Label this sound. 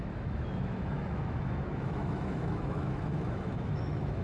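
street traffic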